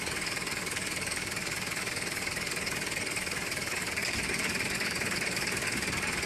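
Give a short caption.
Flatbed tow truck's engine running steadily while a crashed Ferrari 458 is pulled up onto the bed.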